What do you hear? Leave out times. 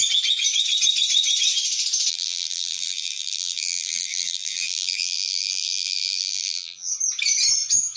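Lovebirds chattering.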